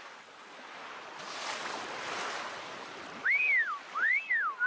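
Wind and sea noise rushing past the microphone, then three loud human whistles, each sliding up and back down, in quick succession near the end.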